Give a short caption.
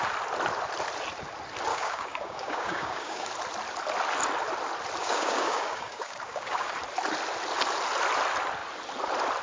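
Surf washing onto a pebbly beach.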